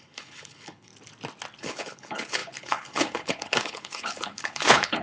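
A package being opened with a knife: irregular crinkling, scraping and snapping of the packaging, loudest near the end.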